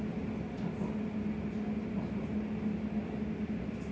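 Running noise inside a Class 345 electric train carriage in motion: a steady hum over a low rumble.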